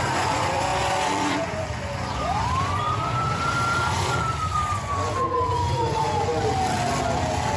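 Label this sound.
siren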